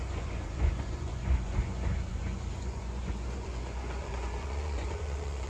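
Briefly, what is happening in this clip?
Off-road vehicle driving along a muddy trail.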